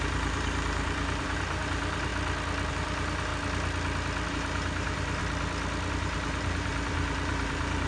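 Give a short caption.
Tractor engine running steadily, turning the backhoe's PTO-driven hydraulic pump.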